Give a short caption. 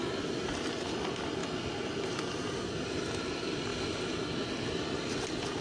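Portable gas camp stove burner running steadily, boiling water for cooking. A few light clicks and low knocks of pots and handling come through over it.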